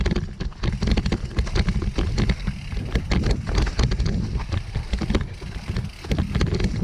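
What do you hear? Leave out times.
Mountain bike rolling fast down rocky singletrack: a continual clatter of knocks and rattles as it jolts over rocks and roots, over a low rumble.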